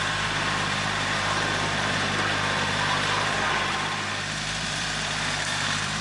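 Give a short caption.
Compact tractor engine running steadily while it works through tall grass with a rear blade.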